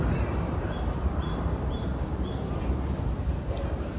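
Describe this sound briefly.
Small birds chirping in short repeated bursts over a steady low background noise.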